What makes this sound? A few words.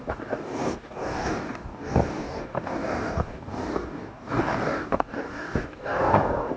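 breathing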